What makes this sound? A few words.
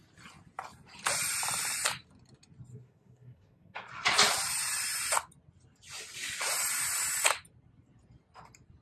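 cordless drill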